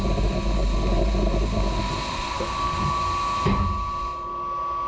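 Studer S41 CNC cylindrical grinder running through its final spark-out on a hardened O2 tool-steel part: the hiss of flood coolant spraying onto the wheel and workpiece over a low rumble, with a steady whine from the machine. Nearly four seconds in there is a knock and the coolant hiss falls away, leaving the machine's steady whine.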